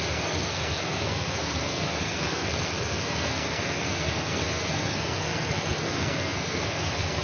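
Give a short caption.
Steady, even hiss of heavy rain falling.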